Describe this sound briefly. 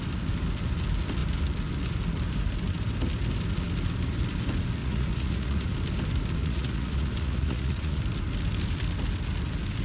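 Rain pattering on a moving car's windshield and body, over a steady low rumble of tyres on wet road, heard from inside the cabin.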